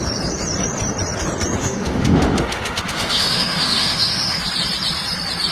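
Train running along the track: a steady rumble of wheels on rails under a high, steady hiss, with a run of rapid clicks around two to three seconds in.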